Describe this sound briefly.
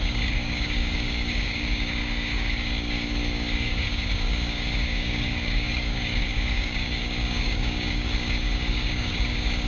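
Yamaha Cygnus 125cc scooter's single-cylinder engine running steadily at cruising speed, with a steady rush of wind and road noise from riding at speed.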